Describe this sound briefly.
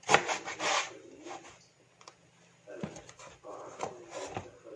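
Knife slicing through an eggplant and knocking down onto a cutting board in irregular bursts of scraping cuts.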